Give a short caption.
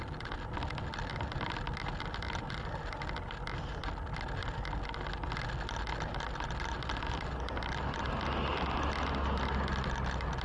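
Steady rush of wind and road noise on a camera carried along a road, with fine crackling from wind buffeting the microphone.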